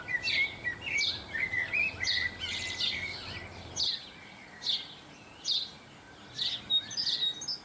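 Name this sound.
birds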